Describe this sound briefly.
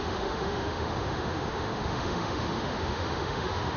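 Ocean surf washing steadily, with some wind noise on the microphone.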